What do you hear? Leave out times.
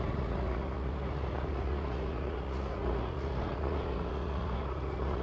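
Motor vehicle running steadily while moving along: a constant engine hum over a low rumble and road or wind noise.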